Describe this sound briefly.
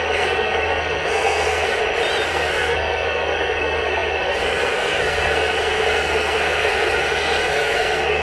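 A 1:16 radio-controlled recovery tank model's electric motors and gearing whir steadily as it works its crane boom.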